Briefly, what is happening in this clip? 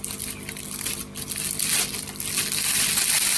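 Clear cellophane wrapping on a bath bomb crinkling and tearing as it is pulled open by hand.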